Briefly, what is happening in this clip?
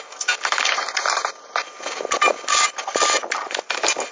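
Shop work on steel, edited together: clinks, knocks and short scrapes of metal being handled.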